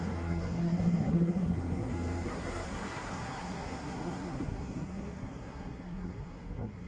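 Class 158 diesel multiple unit with Perkins engines pulling away under power, its underfloor engines loud and steady as the carriages pass close by, then fading as the train draws away.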